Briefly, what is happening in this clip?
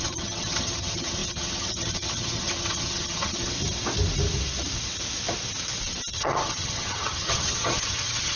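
Shrimp sizzling in hot oil in a nonstick wok, a steady frying hiss.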